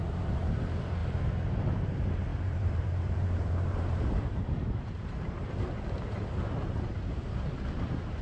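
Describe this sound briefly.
Small motorcycle engine running while riding along a rough track, with wind rumbling on the microphone.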